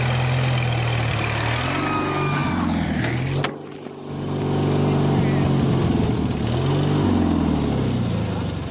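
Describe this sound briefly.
Riding lawnmower's small engine running hard, its pitch rising and falling as it revs.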